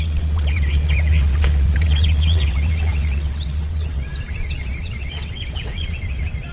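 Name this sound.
wind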